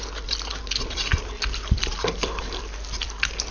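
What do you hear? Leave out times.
Close-miked eating sounds of two people eating rice and curry with their hands: wet chewing, lip smacks and short clicks, with fingers working the food on steel plates.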